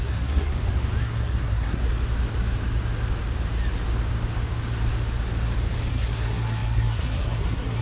amsterdam. herengracht, water birds and a boat
a water bird family passing by on the herengracht channel followed by a classical amsterdam channel motor boat
international city scapes - social ambiences and topographic field recordings